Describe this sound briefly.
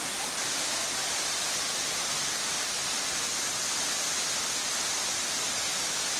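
Man-made waterfall pouring over rocks into a shallow pool: a steady, loud rush of falling water.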